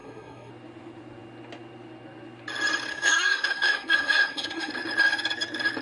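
Borkey key duplicating machine's motor running. About two and a half seconds in, its cutter wheel bites into a Schlage key blank: a loud, high grinding with a steady ringing tone as the key is cut.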